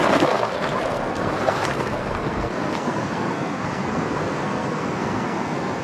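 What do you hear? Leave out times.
Rushing river water: a steady, even wash of current noise.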